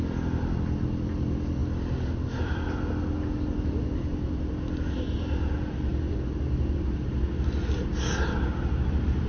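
Steady low background rumble with a faint constant hum, and a few soft swishing sounds over it.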